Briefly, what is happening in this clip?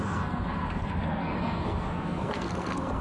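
Wind buffeting the microphone over water lapping against a boat.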